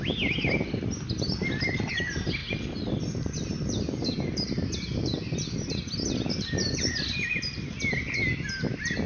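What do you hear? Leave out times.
Outdoor birdsong: several birds chirping and giving fast high trills again and again, over a steady low background noise.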